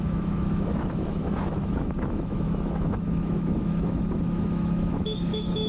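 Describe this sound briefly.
Wind buffeting a phone microphone in gusty weather, over a steady low hum.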